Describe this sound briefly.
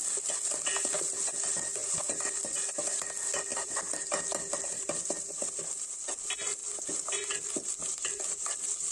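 Steel ladle stirring and scraping in a stainless-steel pot, with frequent clinks of metal on metal, while chilies, cumin seeds, ginger and garlic fry in hot oil with a steady sizzle.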